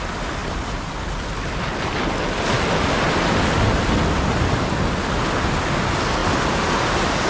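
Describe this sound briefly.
Sea surf breaking and washing over shore rocks, with wind buffeting the microphone.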